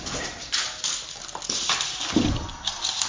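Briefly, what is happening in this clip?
Bull terrier running wild on a wooden floor: a rapid clatter of claws and paws scrabbling on the boards.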